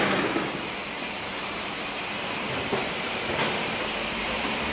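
Single-layer five-rib roofing sheet roll forming machine running, its rollers pressing steel sheet into a corrugated profile: a steady mechanical hiss with a faint high whine, and a light click about three and a half seconds in.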